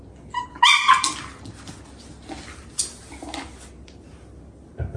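A dog gives a brief high-pitched yip, then a louder sharp yelping bark about a second in, demanding a treat from its treat-dispensing toy. A few soft low thumps follow near the end.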